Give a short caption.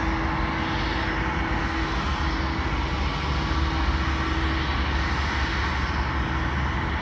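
Jet airliner's engines running steadily at low power as it taxis.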